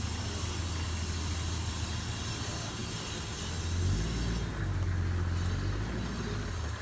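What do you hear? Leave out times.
A motor vehicle's engine running close by over general outdoor noise.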